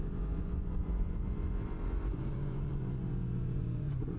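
Yamaha R3's parallel-twin engine through an aftermarket slip-on exhaust, running under way at low city speed. Its note breaks and changes pitch about two seconds in and again near the end.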